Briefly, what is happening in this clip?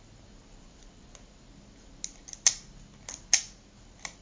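Pentax-M 50mm f/1.4 manual lens being handled: runs of small rapid clicks from its aperture ring being turned through its click stops, a brief rustle.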